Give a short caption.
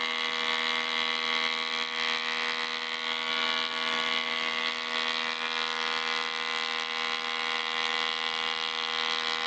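Combination planer-jointer machine running with a steady whine, while a curved wooden piece is shaped against the small cutter on its side spindle.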